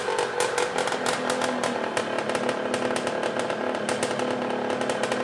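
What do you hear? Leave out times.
Derbi Senda dirt bike kick-started: a couple of faint clicks of kicks.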